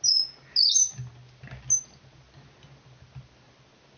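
Fly-tying bobbin squeaking as thread is drawn off it during wrapping: three or four short, high-pitched squeaks in the first two seconds.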